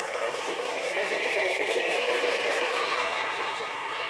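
Lionel LionChief ES44AC O-gauge model locomotive and its train running on FasTrack, a steady rolling hum of motor and wheels on track that grows louder as it passes close by, then eases off near the end.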